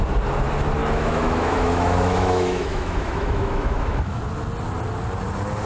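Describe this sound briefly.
Porsche 911 Carrera GTS (997.2) 3.8-litre flat-six engine pulling through the gears, its pitch climbing under acceleration and dropping back at each shift.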